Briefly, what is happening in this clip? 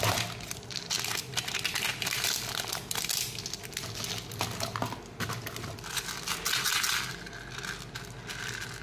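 Plastic candy wrappers and toy packaging crinkling and rustling as hands rummage through them, with scattered clicks and taps of hard plastic.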